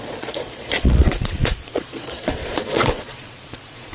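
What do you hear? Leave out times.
A mailed cardboard box being opened by hand: scattered clicks, scrapes and rustling of packaging.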